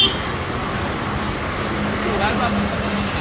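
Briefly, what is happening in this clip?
Busy street traffic with a steady background of engines.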